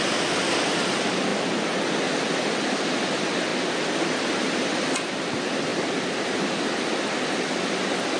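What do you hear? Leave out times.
A fast-flowing river running high with snowmelt.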